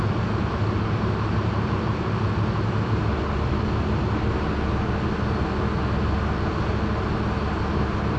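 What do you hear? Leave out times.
Electric overhead hoist running steadily as it lowers a heavy truck transmission, a constant mechanical hum with no breaks.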